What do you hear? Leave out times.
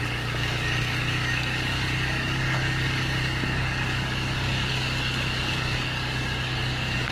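ATV engine running steadily at cruising speed on a rough gravel trail, with scattered knocks and rattles from bumps.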